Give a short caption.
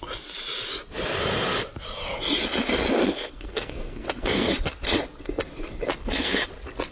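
Close-miked eating sounds of spicy noodles: wet chewing, crunches and mouth smacks.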